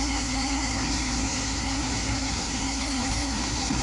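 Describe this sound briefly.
Steady machinery hum with several constant tones.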